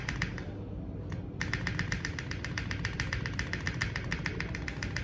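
Keys of a Tofu 65 mechanical keyboard with freshly fitted CMK keycaps being pressed down in quick succession, seating the caps on the switches. A short burst of about six clacks comes first, then a steady rapid run of clacks at about ten a second.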